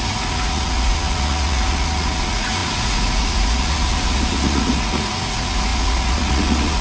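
Steady low mechanical hum from a machine running, with a few faint handling noises as metal parts are screwed together.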